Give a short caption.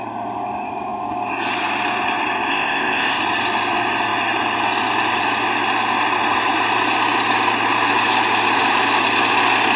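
Rice combine harvester running steadily as it cuts standing rice, a continuous mechanical noise that grows louder as the machine comes closer.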